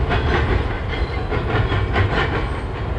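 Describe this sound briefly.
Intermodal freight train rolling past.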